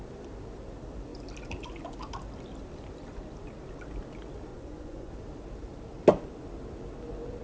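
Liquid poured from a glass bottle into a drinking glass, with small clinks and trickling about a second or two in. Then a single sharp knock, the loudest sound, about six seconds in, as the bottle is set down on the table.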